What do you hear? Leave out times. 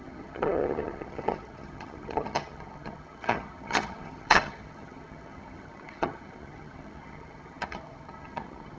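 A series of sharp plastic clicks and knocks.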